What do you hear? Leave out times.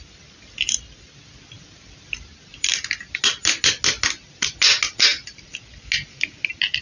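Small plastic dolls and their stiff plastic dresses being handled by hand, giving quick runs of sharp clicking and crackling in three spells, with quieter handling between.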